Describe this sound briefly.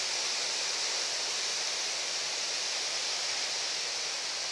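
Steady high hiss of breaking ocean surf.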